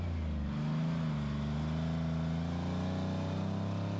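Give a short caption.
Cab-over semi truck's diesel engine pulling through its gears: its pitch climbs with each gear and falls back at each shift, several times over.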